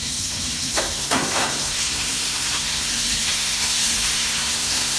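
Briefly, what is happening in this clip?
Battered red snapper pieces deep-frying in hot oil: a steady sizzle with a few sharp pops.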